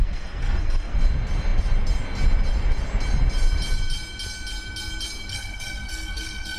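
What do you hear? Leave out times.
Freight wagons carrying tank containers rushing and clattering past on the rails.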